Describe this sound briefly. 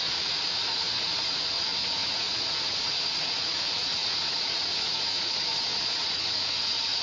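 Band sawmill running and cutting lengthwise through a mahogany log: a loud, unchanging high whine and hiss from the saw.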